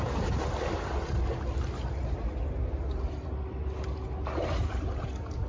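Pool water splashing and sloshing as a swimmer pushes off and swims a length underwater, louder at the start and again about four and a half seconds in, with wind rumbling on the microphone.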